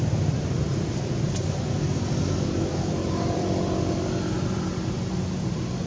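Steady low rumble of an engine running, with a faint engine tone that swells in the middle and fades again.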